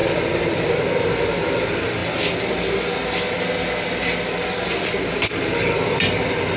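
Steady hum and rumble of a Long Island Rail Road M7 electric railcar, heard inside its small restroom, with a few faint clicks. A brief high squeak comes about five and a half seconds in, and a sharp click just after six seconds.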